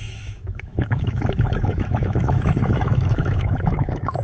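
Scuba diver's open-circuit regulator heard underwater: an inhalation hiss ends about half a second in, then a long exhalation of bubbles gurgles past for about three seconds.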